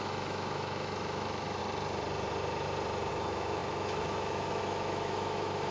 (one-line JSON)
{"title": "stable, air condition - stable, generator", "description": "stafsäter recordings.\nrecorded july, 2008.", "latitude": "58.29", "longitude": "15.67", "altitude": "98", "timezone": "GMT+1"}